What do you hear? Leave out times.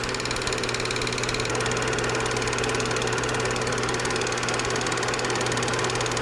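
Vintage reel-to-reel film projector: a few faint clicks.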